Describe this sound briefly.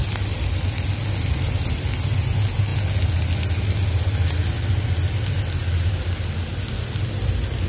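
Meat sizzling on a hot iron tawa: a steady crackling hiss over a steady low rumble.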